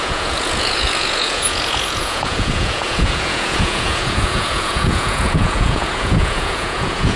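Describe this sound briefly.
Riding noise from a Yamaha YBR 125 motorcycle on the move: wind rushing over the action camera's microphone, with the engine and surrounding traffic underneath.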